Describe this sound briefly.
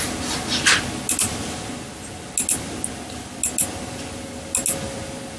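Computer mouse button clicked repeatedly, quietly.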